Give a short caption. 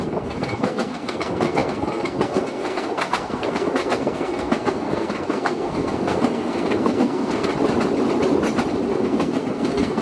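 Bangladesh Railway Kurigram Express passenger train running at speed, heard from a carriage window.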